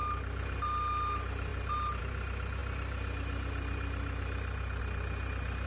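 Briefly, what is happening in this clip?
Caterpillar skid steer loader's diesel engine running steadily as it inches back and forth.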